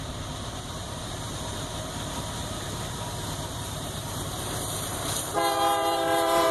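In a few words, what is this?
train horn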